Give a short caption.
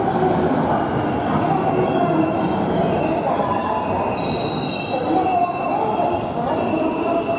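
Electric commuter train running at the platform, a loud steady rumble with high squealing tones from the wheels on the rails.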